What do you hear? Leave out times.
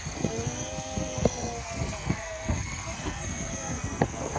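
Shimano BeastMaster 9000 electric fishing reel motor winding under heavy load, its whine rising and falling in pitch as the fish pulls. Underneath it runs a gusty low rumble with scattered knocks.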